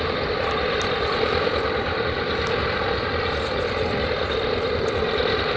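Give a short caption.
Steady drone of heavy diesel engine machinery, its tone slowly shifting.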